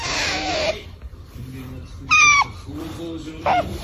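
Asian small-clawed otter calling while it is stroked: a breathy whine in the first second, then two short, high squeaks, the louder about halfway through and a shorter, lower one near the end.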